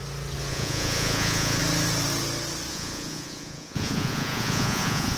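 A motor vehicle's engine passing by, a steady hum that swells and then fades over about four seconds. About three and a half seconds in it breaks off abruptly into a rougher engine rumble.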